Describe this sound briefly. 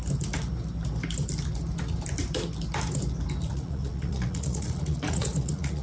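Typing on a computer keyboard: an irregular, continuous run of quick key clicks over a steady low hum.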